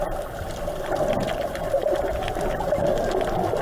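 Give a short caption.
Underwater ambience heard through a camera's waterproof housing: a steady, muffled water rush with frequent irregular clicks and knocks.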